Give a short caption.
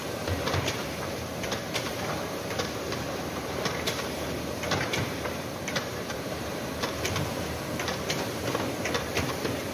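PBM Powerful 10 ten-clamp perfect binding machine running: a steady mechanical clatter with frequent sharp clicks and knocks over a steady hum.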